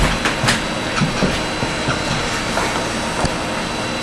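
Steady outdoor background hiss with a few irregular soft thumps and clicks, bunched in the first second and a half, and one sharp click near the end.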